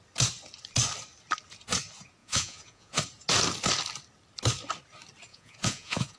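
Machete chopping into a rotten, fibrous tree stump: about a dozen sharp hacks, roughly two a second, with a longer crunching tear of the soft wood a little past the middle.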